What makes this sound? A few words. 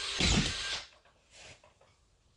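screw gun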